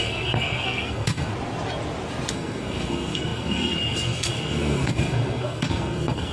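A butcher's cleaver striking a wooden chopping block while cutting goat meat: about eight sharp knocks at an uneven pace, over steady market background noise.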